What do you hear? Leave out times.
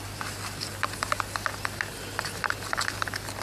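White plastic spoon stirring freeze-dried milk and water in a green plastic camp bowl: quick, irregular clicks and taps of the spoon against the bowl.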